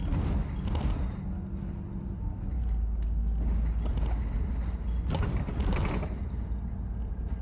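Alexander Dennis Enviro 400 double-decker bus heard from the upper deck while under way, its diesel engine making a steady low drone. Interior panels rattle throughout, with two louder rattling knocks about five and five and a half seconds in.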